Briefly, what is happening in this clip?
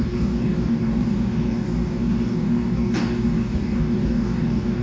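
A steady low mechanical hum with a constant tone, with four faint light ticks spread through it.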